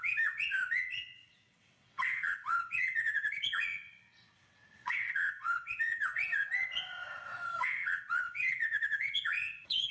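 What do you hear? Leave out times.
White-rumped shama singing loudly in long, varied phrases of clear whistles and fast trills.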